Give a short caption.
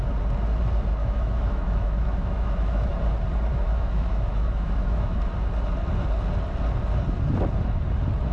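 Steady low wind rumble on the microphone of a bicycle-mounted camera riding at about 18 mph, with road-bike tyres running on asphalt beneath it.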